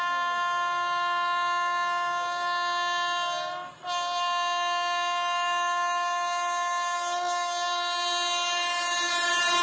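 Horn of a WAP7 electric locomotive sounding as the train approaches at speed: a long, steady blast, a brief break about three and a half seconds in, then a second long blast.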